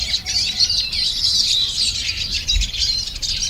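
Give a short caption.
Many small songbirds chirping and twittering continuously.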